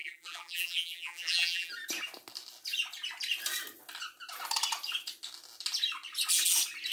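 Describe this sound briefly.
Small pet parrots chirping and squawking in short, irregular calls, with a few dull thumps scattered through.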